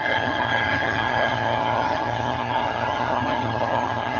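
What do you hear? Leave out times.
Electric mixer grinder running steadily, its blades churning thick donut batter in a steel jar.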